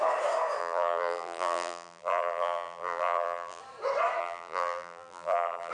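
An animal whining and yelping: short cries repeated about once a second, each bending up and down in pitch.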